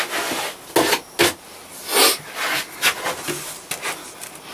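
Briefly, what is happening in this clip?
A plastic scraper scraping excess casting sand off the top of a packed round flask, with sand crumbling onto a metal tray. Irregular scrapes and rubs come through, broken by short sharp knocks.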